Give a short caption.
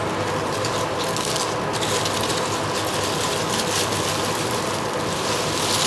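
Crisp, flour-coated deep-fried onion slices crackling and rustling as gloved hands toss and crumble them in a wire mesh basket, coming in irregular crunchy flurries; the onions are fried dry and super crunchy.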